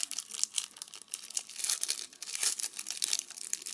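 Foil wrapper of a football trading card pack crinkling and tearing as it is torn open by hand and the cards are slid out, a dense run of small crackles.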